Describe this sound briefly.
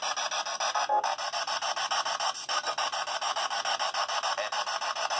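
Spirit box sweeping radio frequencies.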